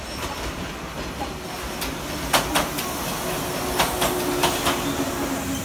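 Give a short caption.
Yellow JR West suburban electric train running into the station over the points.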